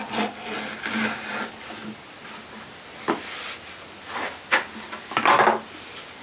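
A knife slicing through a sheet of leather on a wooden board in a few drawn strokes, followed by the stiff cut strip of leather scraping and rustling against the board as it is lifted away, the loudest scrape near the end.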